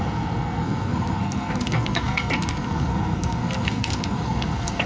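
Mustard and cumin seeds sizzling in hot oil in a wok, tempering the spices, with a steady hiss and scattered small pops and crackles from about two seconds in.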